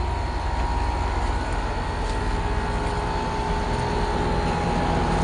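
Outdoor air-conditioner condenser unit running: a steady mechanical hum with a faint, even tone over it, growing slightly louder near the end.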